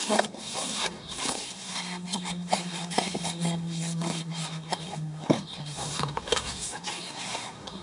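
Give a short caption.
Paper towel rubbing and scraping over a plastic car air filter housing, with irregular clicks and knocks as the plastic box and intake hose are handled.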